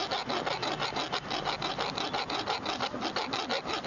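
A cobbler's hand tool rasping at a bag's fitting in a fast, even rhythm of about eight strokes a second.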